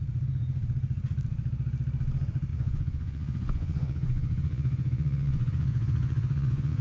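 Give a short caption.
Bajaj Dominar's single-cylinder engine idling steadily, warming up shortly after a cold start.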